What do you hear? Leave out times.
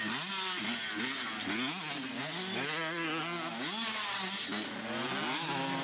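Motocross dirt bike engines revving hard, the pitch climbing and dropping again and again as the riders open and close the throttle.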